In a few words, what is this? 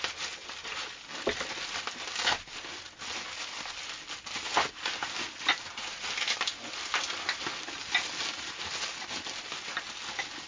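bubble wrap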